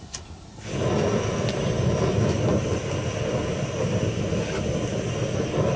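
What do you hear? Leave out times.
Portable gas canister stove lighting: two clicks.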